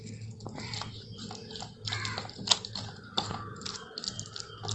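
A hand kneading and turning raw chicken pieces in thick wet masala marinade in a steel bowl: a faint, irregular run of small wet clicks and squelches.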